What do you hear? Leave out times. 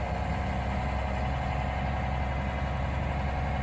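Scania DC9 nine-litre inline five-cylinder diesel engine running steadily, a low even drone.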